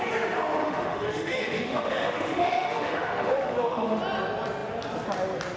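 People's voices talking in a large gymnasium, echoing in the hall.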